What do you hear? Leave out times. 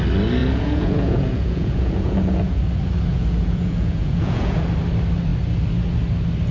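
Engines of modified show cars idling and running steadily as they drive slowly out past the camera inside a large exhibition hall.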